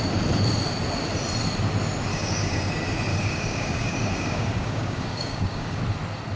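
N-scale model train (MicroAce KiHa 140 series) running along the track, a steady rumble with thin, high wheel squeals coming and going.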